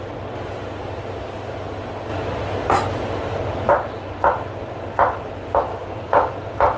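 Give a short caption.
Kitchen knife chopping imitation crab on a wooden cutting board.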